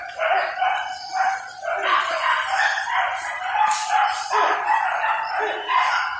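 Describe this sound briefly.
Hunting dogs barking and yelping in a dense, overlapping chorus.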